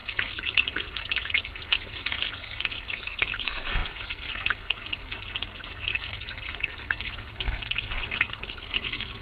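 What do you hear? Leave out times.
Steady trickle of water running from a small stone fountain into a pool, with a few soft knocks.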